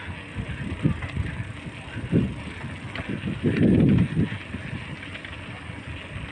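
Wind and motion noise on a handheld phone's microphone while riding a bicycle: an uneven low rumble in gusts, with a stronger surge about three and a half seconds in.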